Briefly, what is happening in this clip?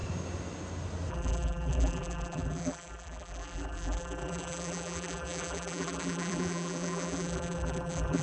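Caterpillar D6R XL crawler bulldozer working: its diesel engine runs with a steady low drone under a high-pitched whine.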